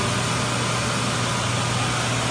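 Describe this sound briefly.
Water extraction vacuum running steadily: a constant low motor hum under a broad rushing noise.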